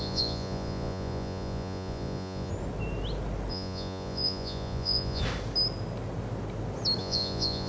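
Outdoor ambience: a small bird calls in quick runs of four high chirps, once at the start and again near the end, with scattered single bird notes in between, over a steady low background hum. The sound cuts out abruptly for a moment near the end.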